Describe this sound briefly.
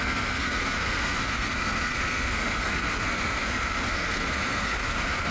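Steady roar inside a military transport aircraft in flight with its rear ramp open: engine drone mixed with rushing wind, unbroken and even in level.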